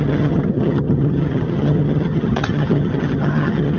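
Rainstorm noise: heavy rain and wind making a loud, steady low rumble.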